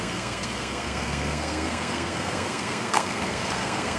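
Steady low outdoor background rumble and hiss, with one short click about three seconds in.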